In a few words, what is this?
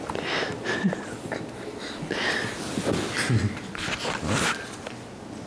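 baby laughter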